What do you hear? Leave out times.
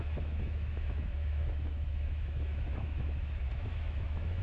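Wind rushing over the microphone of a motorcycle-mounted camera while riding, with the motorcycle engine's steady low drone underneath.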